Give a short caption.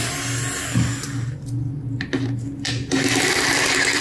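Black+Decker cordless screwdriver running in bursts with short pauses as it backs out the screws that hold the ventilator's battery packs, two screws per battery.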